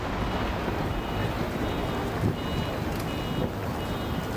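Lull between firework bursts at a fireworks display: steady background noise with a few faint pops, and a faint high beeping repeating in short bursts through the middle.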